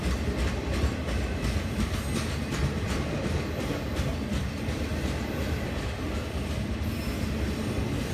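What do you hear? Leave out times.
Freight train boxcars rolling past with a steady low rumble of wheels on rail.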